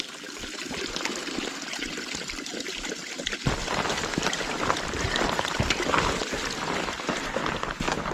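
A small flow of water trickling steadily, as from a mountain spring or brook. About four seconds in it grows a little louder and fuller.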